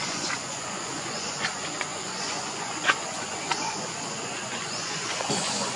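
Forest ambience: a steady high hiss of insects, with a few short, high chirps scattered through it, the loudest a little before three seconds in.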